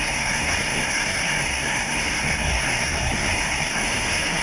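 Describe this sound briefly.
Wind and road noise on a GoPro mounted outside a 1964 Chevy C-10 pickup as it drives, with the truck's engine running underneath.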